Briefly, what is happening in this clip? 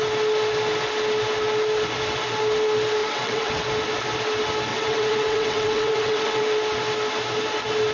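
A machine's motor running steadily: a constant hum with a steady mid-pitched whine that does not change.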